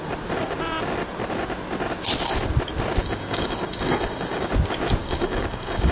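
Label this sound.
electric arc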